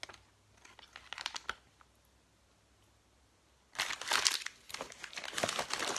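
Plastic MRE packaging being handled and crinkled: a few light clicks in the first two seconds, a quiet spell, then dense crinkling and rustling from about four seconds in.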